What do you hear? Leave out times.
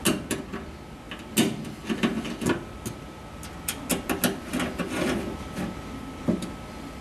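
Irregular small metallic clicks, taps and clinks of a hand tool and socket cap screws against the laser cutter's steel control panel as the screws are tightened, coming in short runs.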